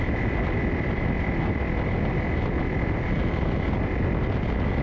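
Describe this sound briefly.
Off-road vehicle's engine running steadily while riding a dirt trail, with a steady high whine over the engine and wind on the microphone.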